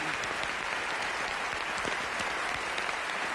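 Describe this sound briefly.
A large theatre audience applauding steadily: a dense, even wash of many hands clapping.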